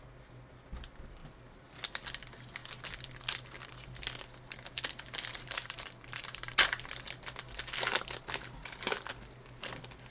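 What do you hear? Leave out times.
Foil trading-card pack wrappers crinkling and tearing as Mosaic football card packs are opened and the cards are handled, in short irregular crackles. A faint steady low hum runs underneath.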